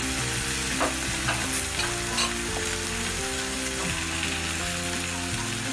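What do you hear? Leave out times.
Aromatics and chopped tomato sizzling in hot oil in an earthenware clay pot, stirred with a wooden spatula that knocks against the pot a few times.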